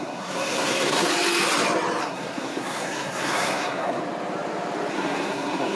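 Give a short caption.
Auto-rickshaw engine running steadily during a ride along a road.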